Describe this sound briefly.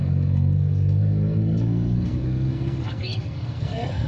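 Street traffic.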